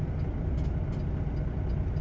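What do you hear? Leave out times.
Semi truck's diesel engine running steadily, heard from inside the cab as the tractor-trailer rolls slowly, with a few light clicks.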